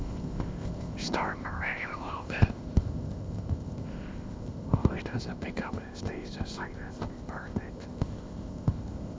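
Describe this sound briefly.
Rustling of camouflage clothing and sharp clicks of the harness gear and tether being handled close to the microphone.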